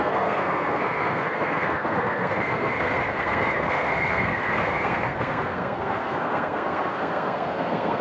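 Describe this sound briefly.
Twin Pratt & Whitney PW150A turboprops of a Bombardier Dash 8 Q400 running steadily on the runway, a continuous dense propeller and engine noise.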